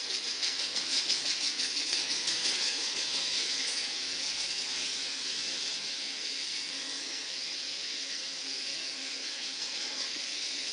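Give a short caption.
Autorack freight cars rolling past on steel rails.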